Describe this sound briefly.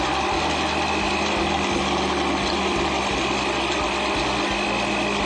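Electric countertop blender running steadily at one speed, its motor giving a constant hum as it blends a frothy drink in the jug.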